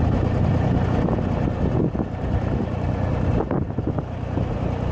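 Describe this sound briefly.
Ford 1710 compact tractor's three-cylinder diesel engine running steadily, with a couple of brief knocks.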